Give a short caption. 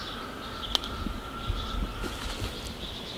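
Outdoor ambience.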